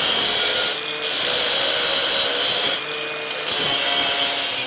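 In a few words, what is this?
angle grinder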